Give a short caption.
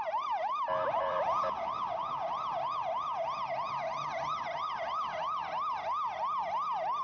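Portuguese ambulance siren in a fast wail.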